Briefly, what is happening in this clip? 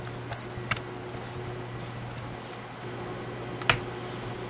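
A few sharp plastic clicks and taps from hands handling a laptop's LCD panel as it is worked loose from the lid.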